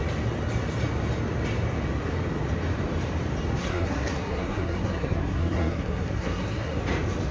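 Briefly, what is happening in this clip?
Passenger coaches of an express train rolling past along a station platform, their wheels rumbling on the rails.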